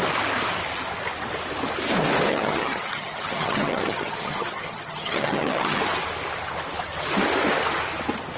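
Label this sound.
ocean waves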